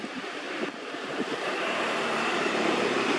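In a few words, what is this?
vehicle engine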